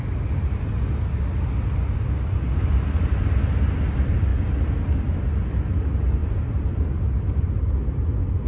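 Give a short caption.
Steady low rumble of a running Shinkansen bullet train (E5 series Hayabusa), heard from inside the passenger cabin.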